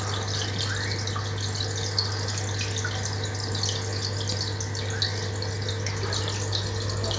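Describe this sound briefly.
Aquarium filter running: water trickling and splashing at the surface with many small drips, over a steady low hum.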